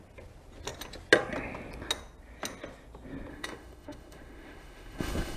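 Scattered metallic clicks from a socket wrench working the old oil filter loose, the sharpest about a second in, then a brief rustle of clothing near the end.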